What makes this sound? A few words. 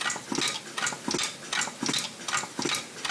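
Stirling engine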